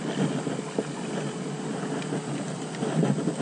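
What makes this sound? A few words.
handling noise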